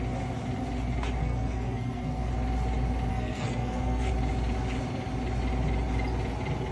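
Steady low machinery hum with a thin high whine running over it, from the store's refrigerated display cases and ventilation, with a few faint ticks.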